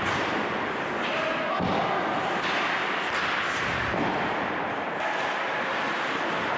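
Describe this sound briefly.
Ice hockey play in front of the goal: skates scraping the ice and sticks clattering over a steady rink noise.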